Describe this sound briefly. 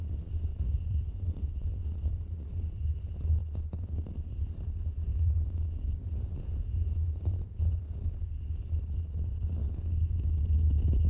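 Fingers scratching and rubbing a foam-covered microphone up close: a loud, continuous low rumble that swells and dips, with scratchy crackles through it.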